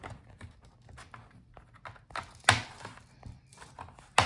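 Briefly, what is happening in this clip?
Bottom case of a Lenovo IdeaPad Flex 5 laptop being pried off with a plastic pry tool: sharp plastic clicks and snaps, irregularly spaced, as the retaining clips release around the edge.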